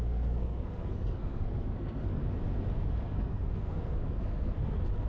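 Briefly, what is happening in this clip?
Scania R450 lorry's 13-litre six-cylinder diesel running under way, its low engine note rising and falling.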